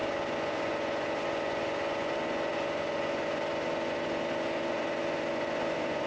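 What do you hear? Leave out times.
Piper PA-28-180's 180-horsepower four-cylinder engine and propeller running steadily in the climb after takeoff, heard inside the cabin as a constant drone with no change in pitch.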